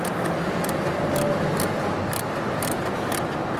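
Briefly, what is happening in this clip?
Ratchet clicking in short irregular runs as a bolt holding the cab's interior trim panel is driven in by hand, over a steady background noise.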